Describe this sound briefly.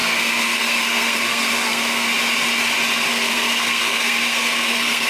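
Oster countertop blender running on its milkshake setting, blending milk, yogurt and fruit.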